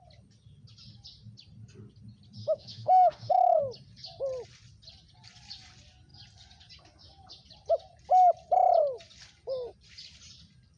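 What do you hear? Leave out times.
Spotted dove cooing.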